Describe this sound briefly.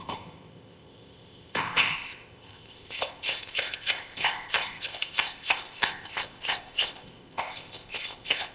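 Steel spoon beating semolina batter in a stainless steel bowl, clinking and scraping against the metal in quick repeated strokes.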